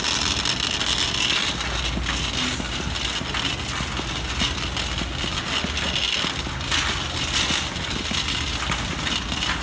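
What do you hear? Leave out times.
Shopping cart rolling over a hard store floor, its wheels and wire frame rattling, with steady footsteps and background store noise.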